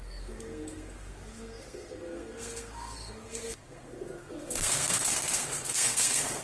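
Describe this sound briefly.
Domestic pigeons cooing, a repeated low call.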